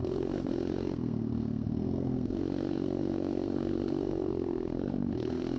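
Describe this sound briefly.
Motocross dirt bike engine heard from on the bike as it is ridden around the track, revving up and dropping off again and again through straights, jumps and turns.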